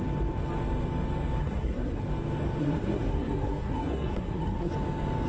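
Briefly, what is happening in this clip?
Boeing 737-700's CFM56 jet engines running, heard from inside the passenger cabin: a loud, steady rumble with a steady whine on top.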